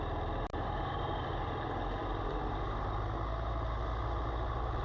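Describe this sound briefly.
Cockshutt 1850 tractor's engine pulling a moldboard plow through sod, a steady drone with many small clicks and rattles from the plow frame.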